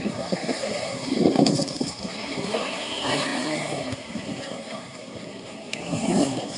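Engine of a small tracked carrier loaded with rice sacks, running steadily as the machine drives off and grows fainter, with a few knocks and faint voices.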